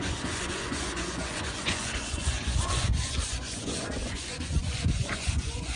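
Hand wet-sanding of a car's painted body panel: abrasive paper rubbed back and forth over the wet paint in short strokes, flatting the old paint before it is repainted.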